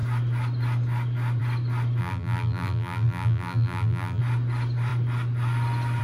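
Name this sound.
robot motor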